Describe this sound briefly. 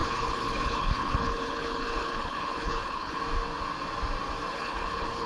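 Steady hum and rumble of woodworking shop machinery, with a few knocks and handling bumps as wood panels are moved.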